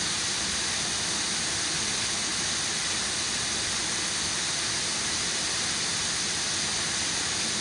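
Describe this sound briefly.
River water pouring over a low concrete weir and churning into the pool below: a steady, even rush of falling water.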